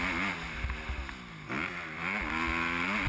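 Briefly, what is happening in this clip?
Motocross dirt bike engine heard from on board, revving hard and falling back over and over as the bike accelerates, changes gear and backs off around a dirt track.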